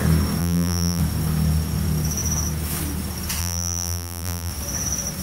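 Cricket chirping in a steady high-pitched trill that swells in brief pulses every second or so, over a low steady hum, with a few faint clicks.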